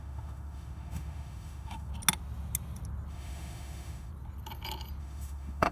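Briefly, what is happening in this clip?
Sharp metallic clicks and clinks of pump parts being handled and fitted onto the shaft during assembly of a Flint & Walling CJ101 pump: about eight in all, scattered.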